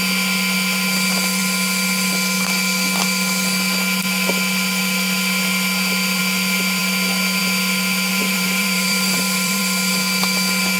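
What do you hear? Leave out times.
Steady electrical hum of a TIG welding setup, with a faint hiss that comes and goes and a few light clicks.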